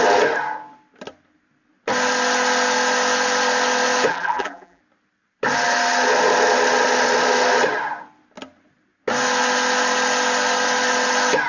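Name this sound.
lathe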